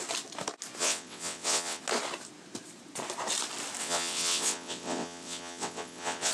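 Knife slitting the packing tape along the seam of a cardboard record mailer, with the tape ripping and the cardboard scraping. It comes as a run of short, irregular scraping and tearing strokes.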